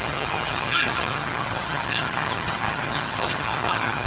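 A football being kicked on a grass pitch, a few short sharp thuds, the clearest about two-thirds of the way in. Players give brief calls and shouts among the kicks, over steady outdoor ambience.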